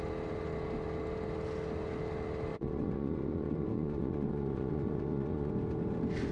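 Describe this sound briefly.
Silo ventilation blower and conveyor running with a steady, humming drone.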